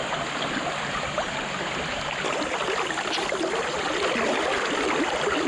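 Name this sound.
river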